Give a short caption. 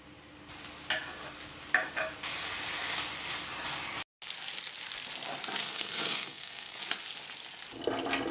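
Chicken sizzling and frying in a pan, a loud steady hiss with crackle.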